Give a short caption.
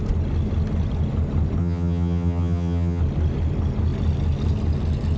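Boat engine running steadily under way, a continuous pulsing drone, with a few brief clicks over it.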